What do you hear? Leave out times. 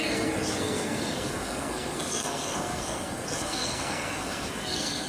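Many small birds chirping against a steady hum of traffic.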